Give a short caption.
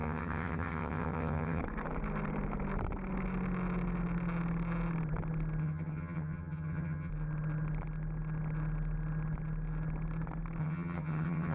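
Honda VFR800FI's V4 engine under way.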